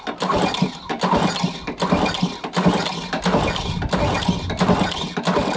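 Craftsman lawnmower's 6.75 HP Tecumseh engine, run with its blade removed, firing roughly and unevenly, then cutting out suddenly at the end. With the blade off it won't start and keep running.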